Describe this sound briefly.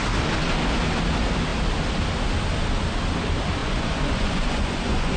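Waterfall heard from close behind its falling curtain of water: a steady rushing of water.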